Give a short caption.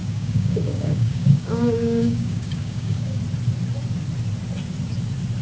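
A steady low background hum.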